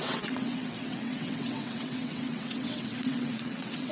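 Steady high-pitched insect chirring over a quiet background, with a few faint clicks as a small climbing perch is handled to free the hook from its mouth.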